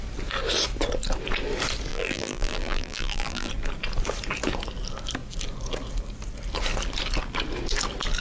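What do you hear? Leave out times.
Close-miked chewing of sea snail meat: a dense, irregular run of small wet clicks and smacks from the mouth.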